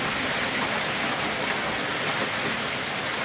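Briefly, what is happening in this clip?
Hailstorm: hail and heavy rain coming down in a dense, steady hiss of countless small impacts.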